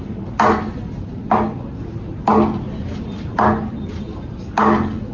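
Taiko drum struck with wooden sticks: five single heavy strokes, about one a second, each ringing briefly with a low tone.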